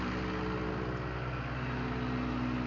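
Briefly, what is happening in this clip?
New Holland TS115 tractor's diesel engine running steadily at constant speed.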